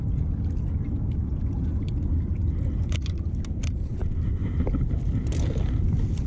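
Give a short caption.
Wind buffeting the microphone as a steady low rumble.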